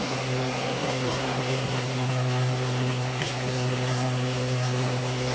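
Steady low mechanical hum, with faint light clinks of a steel spoon stirring cornflour and water in a steel bowl from about halfway through.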